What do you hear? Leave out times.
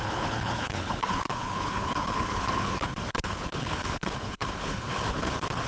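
Yamaha XSR900's three-cylinder engine running under way, its note gliding up in pitch several times as it pulls through the gears, with wind rush over the bike-mounted microphone.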